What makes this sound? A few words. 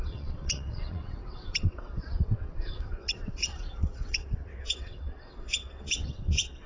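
oystercatcher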